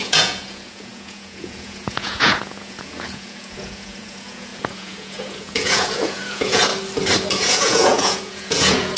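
Metal spatula scraping and stirring onions and masala as they fry in oil in a steel kadhai, with a light sizzle. A scrape at the start and a few light taps, then steady stirring strokes, about two a second, from about five and a half seconds in.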